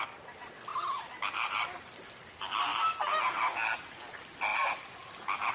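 A large flock of flamingos honking, many birds calling at once in repeated bursts about a second apart, with quieter gaps between.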